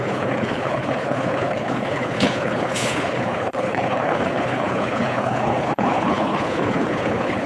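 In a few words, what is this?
fire truck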